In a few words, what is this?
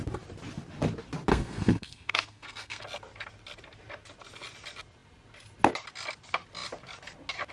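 wrench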